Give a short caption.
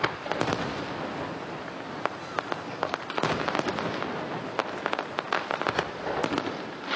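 Aerial fireworks display: shells bursting in the sky with repeated bangs and crackling.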